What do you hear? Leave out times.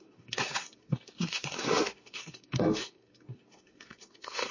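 Plastic shrink-wrap being peeled and pulled off a cardboard box, crinkling and crackling in irregular bursts.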